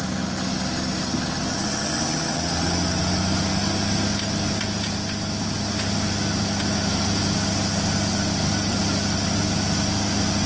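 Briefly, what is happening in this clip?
Heavy diesel engines of a Caterpillar excavator and a stuck Caterpillar crawler running steadily while the excavator works at the bogged machine, with a steady high whine over them.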